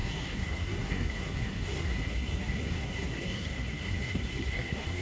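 A steady low rumble with a thin, steady high tone above it.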